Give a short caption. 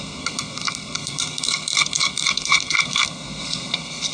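Small Phillips screwdriver unscrewing the tiny silver screws that hold a Nexus 5's midframe.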